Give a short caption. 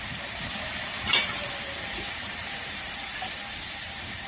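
Diced potatoes sizzling in a little oil in an iron kadai while a steel spatula stirs them, with irregular scrapes and clinks of the spatula against the pan.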